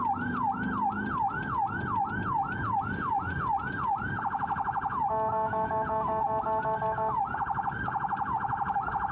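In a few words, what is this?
siren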